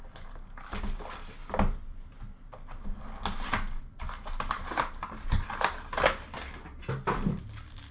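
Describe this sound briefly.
Plastic and foil wrapping crinkling and tearing in irregular bursts as a hockey card box is unwrapped and a card pack is ripped open.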